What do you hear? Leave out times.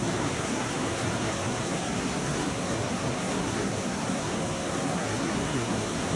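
Whitewater rapids of a mountain river rushing through a limestone gorge.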